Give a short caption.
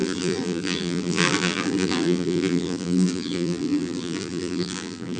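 Ambient sound with birds calling and a faint murmur of distant voices.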